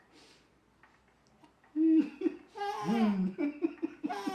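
Young baby laughing in short giggling bursts, starting about two seconds in after a quieter moment.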